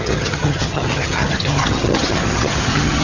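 Camera-handling bumps and footsteps on a camper's floor: a sharp thump just after the start, then irregular lighter knocks and clicks.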